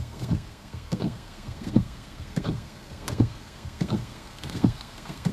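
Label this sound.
windshield wiper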